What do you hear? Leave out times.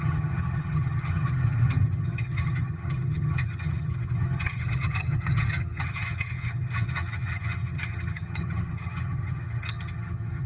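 Rally car engine heard from inside the cabin at speed on a gravel stage, its pitch rising and falling as the driver works the throttle and gears, over a steady low drone and constant road and gravel noise.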